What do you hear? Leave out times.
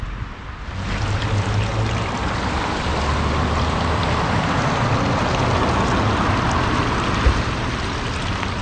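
Outdoor ambience with wind rumbling on the microphone.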